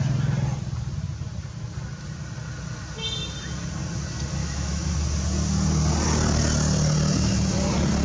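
A motor vehicle's engine running nearby, a steady low rumble that grows louder about halfway through.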